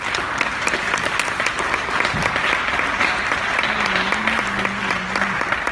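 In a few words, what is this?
audience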